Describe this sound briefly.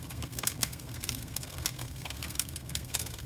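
Lump charcoal burning and crackling: a dense, irregular run of small clicks and pops over a low steady rumble.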